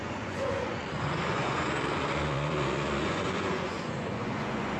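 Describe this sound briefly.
Street traffic noise with a rear-loader garbage truck's engine running as the truck drives off.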